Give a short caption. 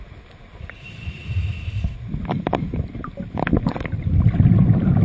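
Water noise from a camera going under.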